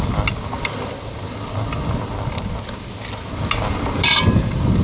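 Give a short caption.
Riding noise from a road bicycle picked up by a handlebar-mounted camera: a low rumble of wind and road, with a few sharp clicks and rattles from the bike and mount.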